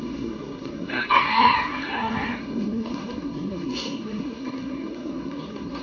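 A rooster crowing once, about a second and a half long, starting a little over half a second in, over a steady low hum.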